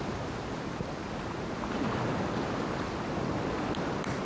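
Steady wash of ocean surf and wind on the microphone, with three sharp clicks in quick succession near the end.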